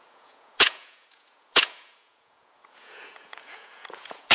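Gas blowback airsoft pistol firing three sharp single shots, two close together in the first half and one near the end.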